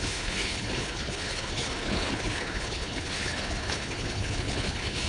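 Thick tomato chutney frying in oil in a pan as a spatula stirs and presses it: a steady sizzle with a few soft scrapes of the spatula.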